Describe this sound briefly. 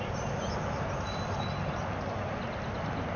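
Hoofbeats of a Missouri Fox Trotter stallion gaiting on arena dirt over a steady outdoor background noise.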